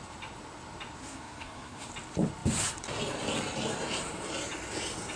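Fabric and tape measure being handled on a cutting mat with faint light ticks, then a single knock about two seconds in as the acrylic ruler is laid down. After it, a rotary cutter runs along the ruler through cotton fabric with a faint steady hiss.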